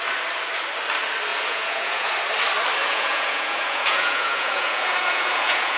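Ice rink sounds of a youth hockey game in play: a steady scraping hiss of skate blades on the ice, with a few sharp knocks of sticks, puck and boards.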